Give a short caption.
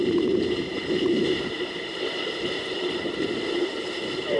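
Elephants splashing and wading through a waterhole.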